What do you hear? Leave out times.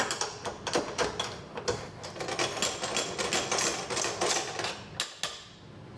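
Metal-on-metal taps, knocks and clinks as tooling is handled and changed in a milling machine's spindle; the machine itself is not running.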